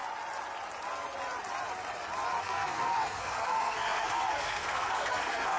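Rally crowd applauding after the speaker's line, getting louder, with many voices calling out together in a repeating rhythm over the clapping.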